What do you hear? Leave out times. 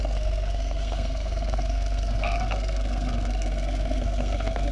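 A motor running steadily: a low drone with a constant mid-pitched hum held above it.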